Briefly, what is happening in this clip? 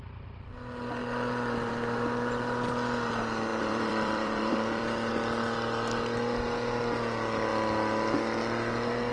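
A motor vehicle's engine running steadily, its pitch wavering slightly.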